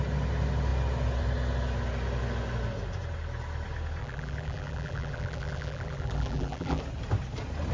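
Four-wheel-drive ute's engine running at low revs as the vehicle crawls down into a deep rut, its note dropping a little about three seconds in. A few sharp knocks near the end.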